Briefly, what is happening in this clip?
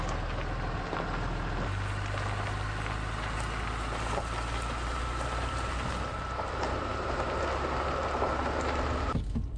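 Pickup truck engine and tyres on gravel as the truck drives off, heard from outside at the side mirror with wind on the microphone.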